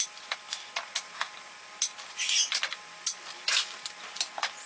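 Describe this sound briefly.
Torque wrench and socket working the transfer-case bolts up to 26 newton metres: irregular sharp metallic clicks and taps, some in quick clusters.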